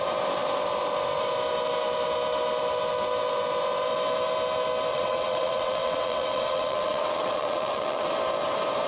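7-inch long-range FPV quadcopter's motors and propellers whining at a steady pitch while the quad flies itself in GPS Rescue mode.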